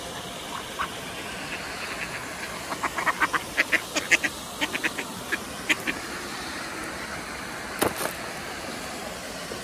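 Mallard ducks quacking: a rapid run of short quacks lasting about three seconds, over steady background noise. A sharp double knock near the end.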